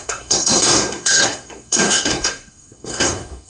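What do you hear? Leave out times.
Metal spatula scraping and knocking against a metal pan as diced potatoes and fenugreek leaves are stirred with spices.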